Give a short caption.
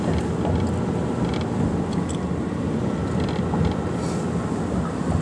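Steady road and engine noise of a car driving, heard from inside the cabin, with a few faint light ticks.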